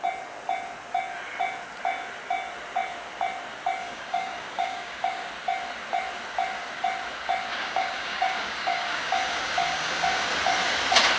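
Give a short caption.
Japanese level-crossing warning bell ringing steadily as a freight train approaches.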